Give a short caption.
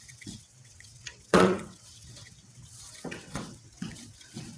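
Hamburger patties cooking in a frying pan: quiet sizzling broken by irregular pops and spatters.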